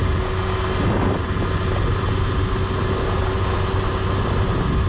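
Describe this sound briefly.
Aprilia two-stroke sport moped running steadily while being ridden, fairly quiet on its original exhaust, with wind noise on the microphone.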